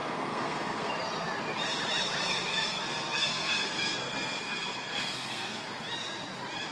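Birds chirping: a quick run of short, high chirps, several a second, starting a second or two in over a steady outdoor background hiss.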